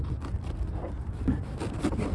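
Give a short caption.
A stiff, cold fabric liner being pushed and rolled by hand into a stretched Advanblack hard saddlebag: scattered rustles, scrapes and light knocks of the material and hands against the bag shell, over a low steady rumble.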